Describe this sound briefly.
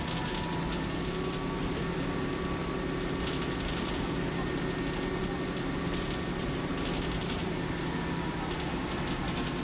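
Cabin sound of a Leyland Olympian double-decker bus under way: its Cummins LT10 diesel engine and ZF Ecomat automatic gearbox run continuously, their note rising and falling in pitch as the bus moves, while the low rumble shifts up and down in steps. Light rattles come from the body and fittings.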